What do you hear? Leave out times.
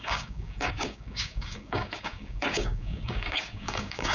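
Petit Lenormand cards being dealt one by one onto a wooden tabletop: a faint, irregular string of light taps and short swishes as each card slides off the deck and is laid down.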